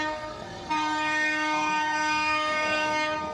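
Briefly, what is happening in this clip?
A boat's horn sounding two long, steady blasts.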